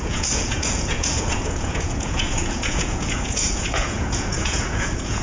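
Irregular light clicking and tapping, several times a second: claws of a dog and cats on a wooden parquet floor as they walk and scamper about.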